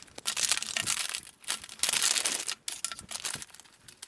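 Crinkling of a thin plastic anti-static bag being handled and opened, in irregular rustling spurts as its contents are pulled out.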